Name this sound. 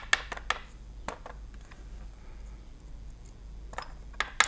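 tweezers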